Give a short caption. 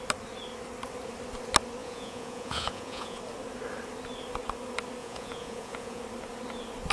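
A clustered honeybee swarm humming steadily, the low buzz of many wings.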